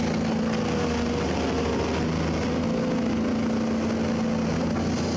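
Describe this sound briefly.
Crawler excavator's diesel engine running steadily, its note shifting a few times as the load changes.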